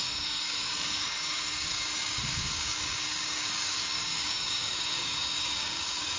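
Cordless drill starting abruptly and running steadily at a high whine as it bores a small bolt hole through an aluminium body panel.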